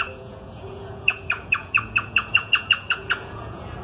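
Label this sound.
cockatiel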